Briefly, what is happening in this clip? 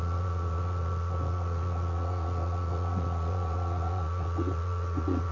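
Steady low electrical hum, with a faint steady higher whine above it.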